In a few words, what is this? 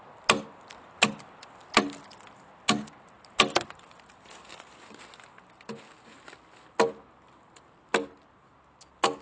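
axe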